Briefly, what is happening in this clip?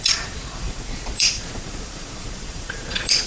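Small metallic clicks from a Boker automatic knife's steel blade and liner being handled and fitted together. There are five sharp clicks at uneven intervals, each ringing briefly, and the first is the loudest.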